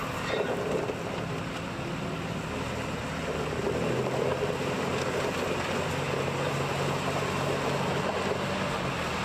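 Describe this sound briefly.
Massey Ferguson 1250 compact tractor's 34 hp Iseki diesel engine running as the tractor drives, changing in pitch.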